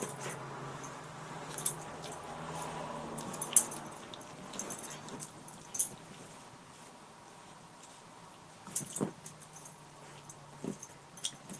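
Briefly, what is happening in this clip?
Small schnoodle dog digging and pawing in blankets in its bed to bury its toy.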